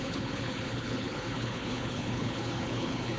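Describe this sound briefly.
Steady mechanical hum with a hiss, like a fan or running kitchen appliance, unchanging throughout.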